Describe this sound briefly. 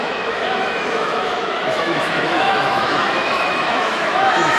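Spectators in a sports hall talking and calling out, a steady hubbub of many overlapping voices with no clear words.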